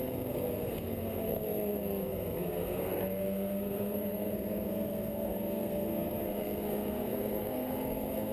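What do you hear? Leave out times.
Snowmobile engine running steadily at trail speed, heard from the rider's helmet camera, with a rushing noise underneath.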